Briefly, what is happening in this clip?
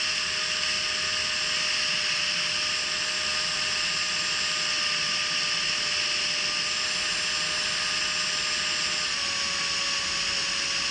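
Freewing 70mm electric ducted fan with an inrunner motor, whining at high speed over a steady rush of air, heard from a camera mounted on the model jet.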